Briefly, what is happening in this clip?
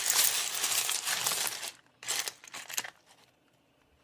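Rough opal stones clattering and clicking against each other as a hand rakes through a pile of them. Two spells of dense clatter.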